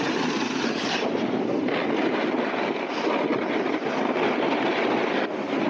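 Snowboards scraping and chattering down hard, icy snow on a steep slope: a loud, steady rough rasp that swells and eases at times.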